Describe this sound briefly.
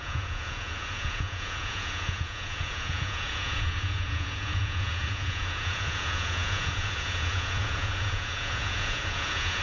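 Wind buffeting the rider-mounted microphone over the steady rumble and hiss of a drift trike's wheels rolling fast on an asphalt road downhill.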